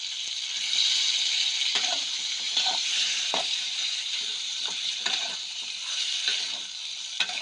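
Chicken curry pieces sizzling in hot oil in a kadai on a low flame, being shallow-fried dry. A spatula scrapes and knocks against the pan about a dozen times as the pieces are stirred and turned.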